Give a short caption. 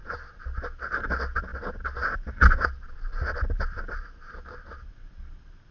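Motocross boot buckles being fastened by gloved hands: a run of irregular plastic and metal clicks and scrapes.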